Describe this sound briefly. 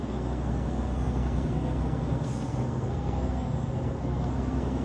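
A semi-truck's engine and road noise in a steady drone from the cab.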